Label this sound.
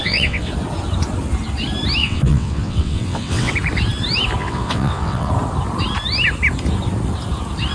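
bird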